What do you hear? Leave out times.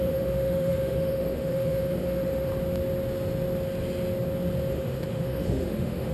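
A steady machinery hum: one constant high tone with a fainter lower one over a low rumble.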